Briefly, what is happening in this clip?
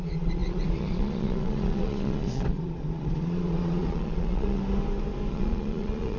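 A Ford Ka's engine being driven hard on track.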